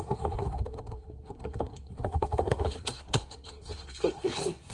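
A kitten's claws scratching and tapping on a cardboard box, a quick run of small clicks.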